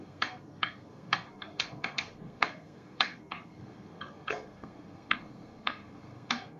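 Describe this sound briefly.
Chalk writing on a blackboard.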